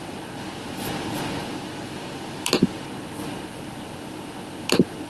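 Computer mouse clicks against a near-silent room: sharp clicks in quick pairs, one at the start, one near the middle and one near the end.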